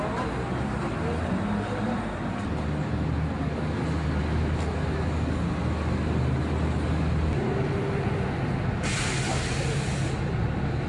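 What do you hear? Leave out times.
Street noise with a vehicle engine idling in a steady low rumble and people talking in the background.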